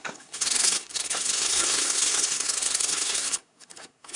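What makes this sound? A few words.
sandpaper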